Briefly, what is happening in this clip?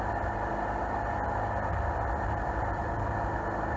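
Jet boat under way: its engine running steadily with water rushing past the hull, and a couple of brief thumps.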